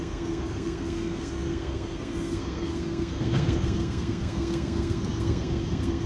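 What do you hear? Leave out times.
Cabin noise inside an Auckland AM-class electric commuter train under way.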